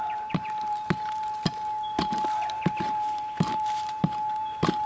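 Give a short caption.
Metal detector giving a target signal.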